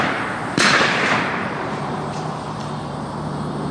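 A single shotgun shot about a second in, its report fading away over the next second, heard over the dying tail of another shot fired just before.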